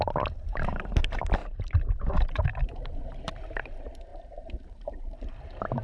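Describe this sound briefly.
Water sloshing and splashing in irregular bursts over a low rumble.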